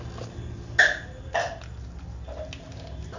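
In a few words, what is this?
cough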